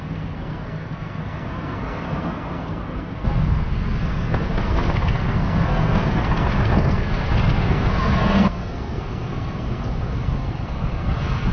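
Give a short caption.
Street noise on a moving bicycle-mounted camera: steady low wind rumble on the microphone with road and traffic noise. The level drops and rises abruptly a few times.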